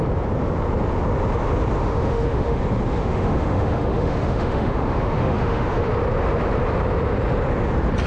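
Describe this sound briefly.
Steady rush of wind buffeting the camera microphone at downhill skateboard speed, with the rolling roar of skateboard wheels on asphalt underneath.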